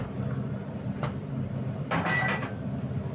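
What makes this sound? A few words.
kitchenware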